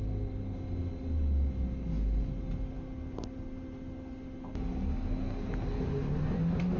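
BKM 321 trolleybus heard from inside: a steady electrical hum over low road rumble, with one sharp click about three and a half seconds in. Near the end the electric traction drive's whine rises in pitch and grows louder as the trolleybus picks up speed.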